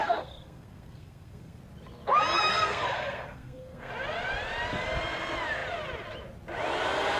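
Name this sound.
electric drill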